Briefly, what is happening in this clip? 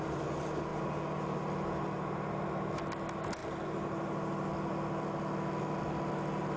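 City bus diesel engine heard from inside the passenger cabin.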